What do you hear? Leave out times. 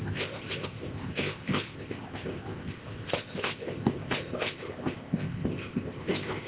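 Passenger train running along the track, heard from an open carriage window: a steady rumble of the carriage with irregular clicks of the wheels over the rail joints.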